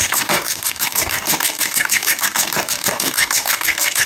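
Raw eggs being whisked with a fork in a ceramic bowl: a rapid, even clatter of the fork against the bowl, several strikes a second.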